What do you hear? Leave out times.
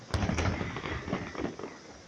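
Fireworks display: aerial shells going off in uneven clusters of sharp bangs and crackling bursts.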